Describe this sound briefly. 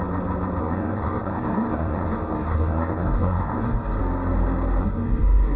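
DJI Phantom quadcopter's motors and propellers running as it hovers, heard from the GoPro mounted on it: a steady whine of several tones over a strong low rumble.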